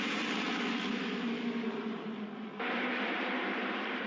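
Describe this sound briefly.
A pack of Japanese auto race motorcycles, 600 cc twin-cylinder racing engines, running at speed on a trial lap.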